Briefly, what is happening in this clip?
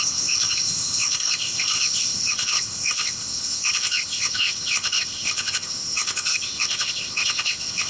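Steady high trilling of crickets.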